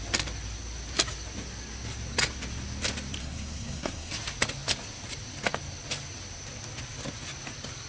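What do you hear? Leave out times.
Wooden offcuts knocking together as they are picked up and dropped into a woven bamboo basket: sharp irregular clacks. A steady high insect drone runs behind.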